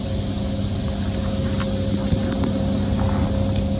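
Steady low hum with two constant tones and a few faint light clicks: the background of a large hangar hall.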